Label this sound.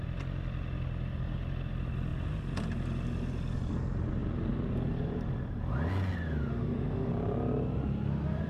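motorcycle engine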